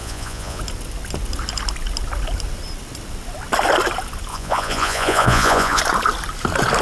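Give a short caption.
Water splashing and dripping as a landing net is worked in the water beside an inflatable PVC boat, with handling noise and knocks against the boat.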